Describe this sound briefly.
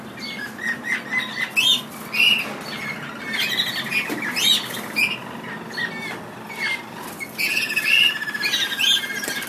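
A flock of German Roller canaries singing.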